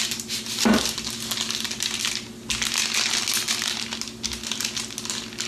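Parchment paper crinkling and rustling as a wooden rolling pin is pushed back and forth over dough sandwiched between two sheets, with a sharp knock about half a second in.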